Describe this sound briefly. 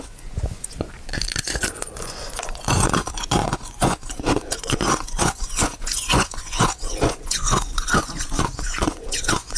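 Thin sheets of ice being bitten and chewed, heard close to the microphone.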